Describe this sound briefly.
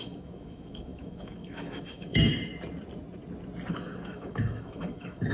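A person chewing a mouthful of pasta with wet mouth clicks and smacks, and a fork clinking and scraping on the plate while twirling noodles.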